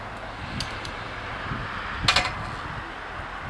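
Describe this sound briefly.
Outdoor ambience with wind buffeting the microphone over a steady hiss.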